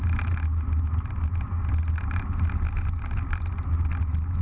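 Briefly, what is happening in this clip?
Steady low rumble of wind buffeting the microphone of a camera on a moving mountain bike.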